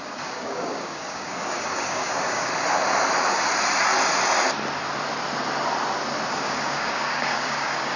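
High-pressure wash wand spraying water in a self-service car wash bay: a steady hiss. About halfway through a steady low hum comes in, and there is one sharp click near the end.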